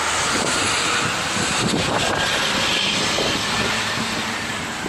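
Distant engine noise outdoors: a steady rushing drone that swells a little in the first half and eases off towards the end.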